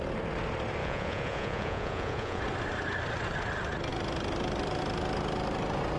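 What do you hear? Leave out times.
Go-kart engine running steadily, its pitch slowly rising and falling as the kart speeds up and slows through corners, over a heavy low rumble.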